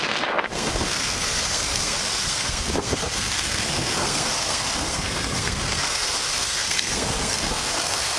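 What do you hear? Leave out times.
Wind buffeting the camera microphone while skiing downhill, a steady loud rush, with the hiss of skis sliding over packed snow.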